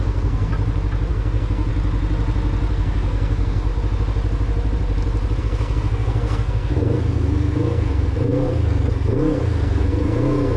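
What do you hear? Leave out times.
Off-road vehicle engine running steadily at low speed.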